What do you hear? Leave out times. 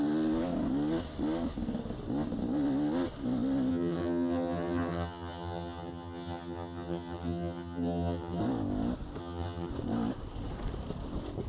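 Dirt bike engine revving up and down as the throttle is worked on and off through the trail.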